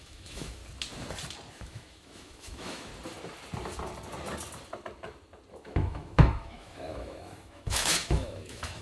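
Heavy wooden dining table with steel X-legs being set down and shifted on a hardwood floor: scattered knocks and handling noise, with heavier thumps about five and a half and seven and a half seconds in and a sharp knock near the end.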